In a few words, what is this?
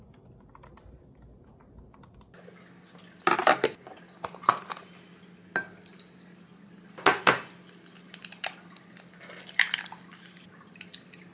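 keyboard, mixing bowl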